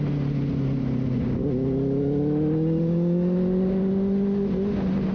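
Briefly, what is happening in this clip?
Benelli 600i inline-four motorcycle engine running under way, its pitch rising and falling over and over as the throttle opens and closes through the gears, with a few sudden dips in pitch.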